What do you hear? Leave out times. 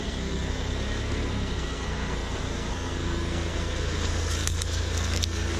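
A car engine idling while a slowly rolling tyre crushes small objects on concrete, with sudden cracks and crunches.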